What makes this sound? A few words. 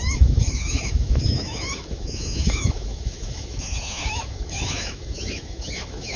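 fox whistle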